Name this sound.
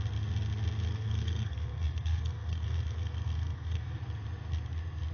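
car engine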